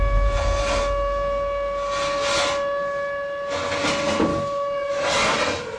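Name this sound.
siren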